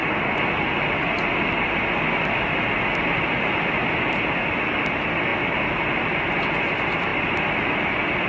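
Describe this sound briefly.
Aircraft cabin noise in flight.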